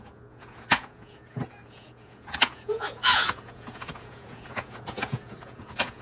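Scattered light knocks and a brief rustle as potatoes and other groceries are handled on a granite countertop, over a faint steady low hum.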